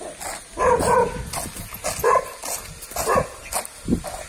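A dog barking, several short barks spaced about a second apart, starting about half a second in.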